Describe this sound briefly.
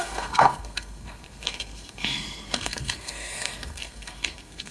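A cardboard trading-card deck box being opened and handled: faint rustling, scraping and small taps of card and cardboard.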